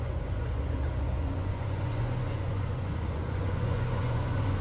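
Tank 300 SUV engine running at low revs as the vehicle creeps on a steep mud slope: a steady low hum, its note shifting slightly about one and a half seconds in.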